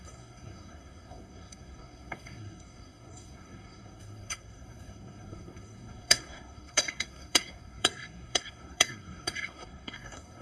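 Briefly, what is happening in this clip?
A metal spoon clinking and scraping on a plate while eating.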